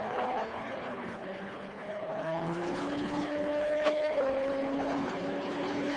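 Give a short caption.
DTM touring cars (Audi A4 and Mercedes C-Class) with their 4.0-litre V8 engines running hard on the circuit. Several engine notes rise and fall as the cars accelerate, shift gears and pass, over one steady held engine note.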